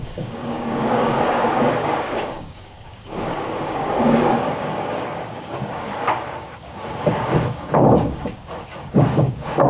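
One-inch wooden decking planks sliding and scraping across wooden porch floor joists, then several sharp wooden knocks near the end as a board is set down into place.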